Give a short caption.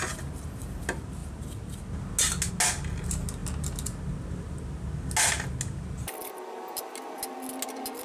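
A bristle paintbrush scrubbing small metal air-compressor pump parts in a stainless steel bowl of cleaning liquid.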